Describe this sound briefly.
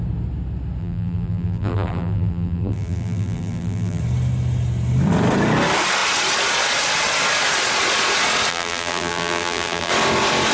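An all-wheel-drive Oldsmobile Cutlass engine idles.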